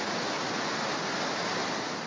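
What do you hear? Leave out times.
Waterfall.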